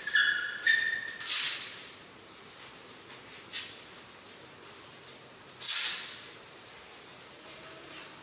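Velcro wrist straps of cricket batting gloves ripping and fastening as the gloves go on: two loud, short rasps about a second in and again about five and a half seconds in, with a fainter one between. A brief high squeak comes just before the first rasp.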